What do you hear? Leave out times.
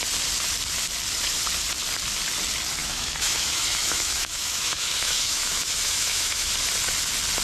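Masala-coated Indian mackerel (ayala) sizzling steadily on a hot flat iron griddle.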